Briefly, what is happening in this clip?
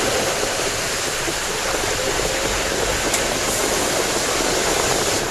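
Steady ride noise inside a moving road vehicle on wet roads: tyre and engine noise with a faint wavering whine.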